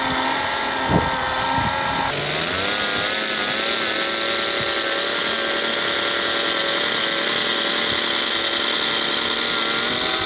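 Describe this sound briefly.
Fixed-wing model airplane's small fuel-powered piston engine running on the ground with its propeller turning.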